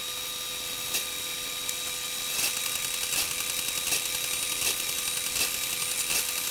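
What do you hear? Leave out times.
Steady electrical whine with several high tones over a faint hiss.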